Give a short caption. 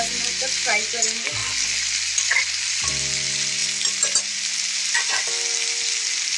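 Potatoes and onions sizzling in mustard oil in a non-stick kadai, with a metal spatula scraping and clicking against the pan as they are stirred.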